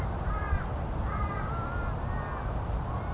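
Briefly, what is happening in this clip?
Birds calling over and over outdoors, about five short arched, crow-like calls in a row, over a steady low rumble.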